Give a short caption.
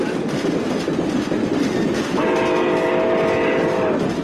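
Train horn blowing chords in blasts over the steady rumble and clickety-clack of the passenger cars on the rails. The blasts run long, long, short, long.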